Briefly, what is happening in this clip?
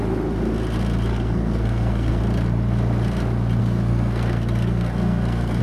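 Outboard motor running at a steady speed, an even low drone that does not change.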